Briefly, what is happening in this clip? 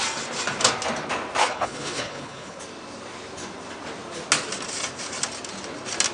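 Irregular metal clanks, knocks and scraping as baked bagels are taken out of a stainless deck oven on a metal peel and set down on perforated metal baking trays, with a few sharp clacks standing out.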